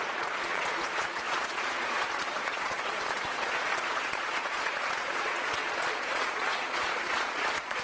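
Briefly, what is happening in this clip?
A theatre audience applauding: dense, continuous clapping that stays even throughout.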